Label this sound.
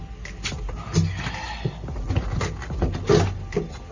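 power tool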